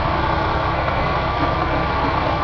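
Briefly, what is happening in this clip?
Volvo D13 inline-six turbo diesel engine running steadily at idle.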